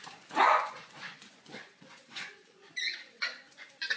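A dog barking during a play chase: one loud bark about half a second in, then several shorter, quieter barks and a higher, wavering yip.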